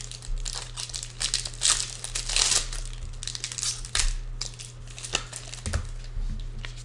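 Foil trading-card pack wrapper crinkling and tearing as it is opened by hand, with irregular crackles loudest about two to three seconds in.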